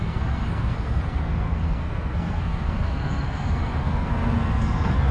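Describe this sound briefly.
Steady road traffic noise from cars and vans passing on a busy city avenue, a continuous rumble without pauses.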